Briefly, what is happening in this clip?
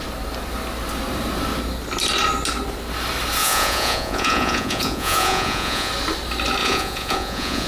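Scattered metallic clinks and rubbing from hand work on an engine, coming in clusters: the crankshaft of a GT500 V8 being turned by hand until the piston meets a piston stop, while degreeing the cams.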